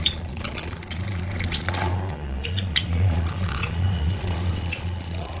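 Java sparrows bathing in a cage water cup: water splashing and fluttering, with scattered short high chip calls, over a steady low hum.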